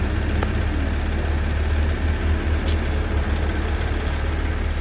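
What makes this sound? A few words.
diesel engine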